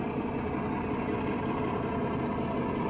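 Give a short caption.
DCC sound decoder in an O gauge Class 47 model playing a recording of the Sulzer 12LDA28 diesel through the model's speaker. The engine idles steadily.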